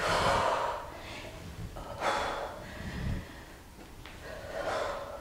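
A woman's faint, forceful breaths out while doing weighted crunches on a stability ball, three breaths about two and a half seconds apart.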